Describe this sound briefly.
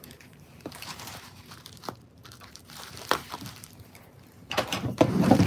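Packaging being handled and torn open by hand.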